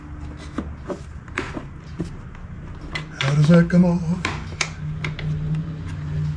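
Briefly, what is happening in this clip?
Scattered small clicks, taps and clinks of a screwdriver and hand tools working at a push mower's metal and plastic parts, over a steady low hum.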